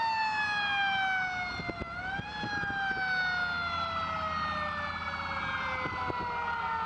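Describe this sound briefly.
Several fire truck sirens wailing at once, each rising and falling in pitch out of step with the others.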